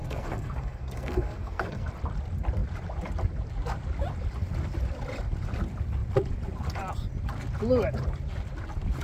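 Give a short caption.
Wind buffeting the microphone, over choppy water slapping against a small aluminum boat's hull.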